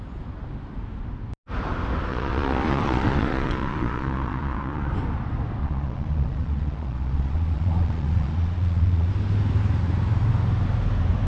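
Street traffic: a passing car's tyre and engine noise swells and fades over a few seconds, then a steady low rumble of traffic builds. The sound cuts out completely for a split second about one and a half seconds in.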